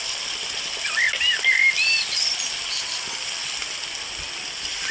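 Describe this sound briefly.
Batter-coated egg pieces deep-frying in hot oil in a metal wok, a steady sizzle.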